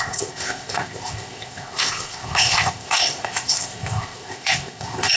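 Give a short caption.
Rolling pin working a ball of wheat dough flat on a wooden rolling board: irregular sharp clicks and clinks with soft low knocks as the pin moves back and forth over the board.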